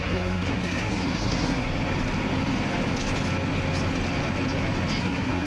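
Large farm tractor's diesel engine running steadily under load while pulling a seedbed combinator, with the implement's steel frame and tines rattling over the soil.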